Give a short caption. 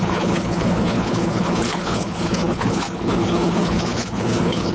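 Boat engine running steadily.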